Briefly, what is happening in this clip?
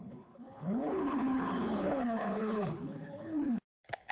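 Male lion roaring and growling in several deep, rising-and-falling calls.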